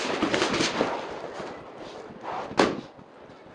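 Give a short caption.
Vinyl sheet flooring being unrolled, lifted and dragged across the floor.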